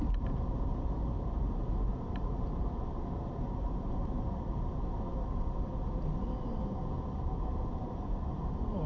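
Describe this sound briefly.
A car driving, its engine and road noise heard from inside the cabin as a steady rumble.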